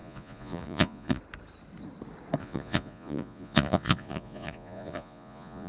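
Irregular sharp clicks and taps from fly-fishing gear being handled as fly line is stripped and cast by hand, over a faint steady background hiss.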